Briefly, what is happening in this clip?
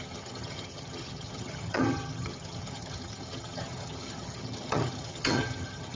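Duck blood stew simmering in a metal pan with a soft, steady sizzle.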